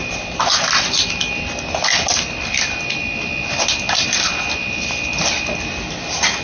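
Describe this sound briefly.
Scattered crunches and rustles of a tegu lizard in its wood-chip enclosure, with a faint steady high whine underneath.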